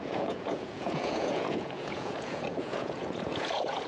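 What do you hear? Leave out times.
Water splashing and sloshing in uneven bursts beside a kayak as a crappie is put into a wire-mesh fish basket hanging in the lake.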